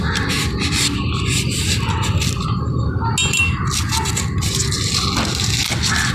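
A knife blade cutting and scraping around the dry, papery top of an onion: a string of small quiet scrapes and clicks, with one sharper click near the end.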